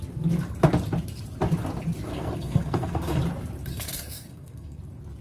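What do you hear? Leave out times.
Water running from a tap into a stainless steel sink during washing up by hand, with a few sharp knocks and clatters of items against the sink.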